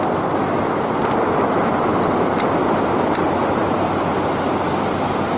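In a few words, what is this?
model jet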